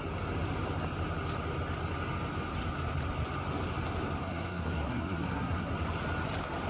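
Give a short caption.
SUV engine running at low speed as it reverses a boat trailer slowly down a ramp: a steady low hum with a few faint clicks.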